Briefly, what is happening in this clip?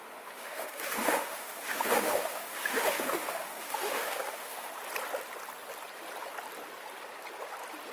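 Small waves lapping and washing up on a sandy lakeshore.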